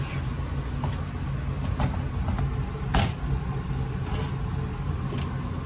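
Steady low mechanical hum of kitchen machinery, with a few scattered knocks of a cleaver and foil pan on a cutting board, the loudest about two and a half seconds in.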